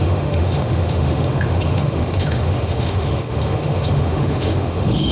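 Hands squeezing the water out of a ball of freshly made mozzarella: quiet wet squishing, with water dripping onto the plate below as scattered small ticks. There is a brief squeak near the end.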